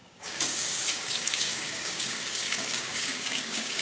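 Bathroom sink faucet turned on about half a second in, then tap water running steadily into the basin.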